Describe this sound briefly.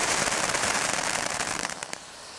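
Triple firework fountain burning: a loud, steady hiss full of fine crackle starts suddenly.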